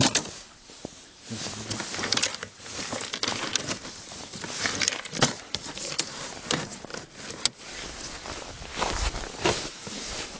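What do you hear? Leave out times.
Hands rummaging in a plastic fishing tackle box: scattered clicks, knocks and rattles of small plastic gear and a winter fishing rod being handled, with glove and jacket rustle.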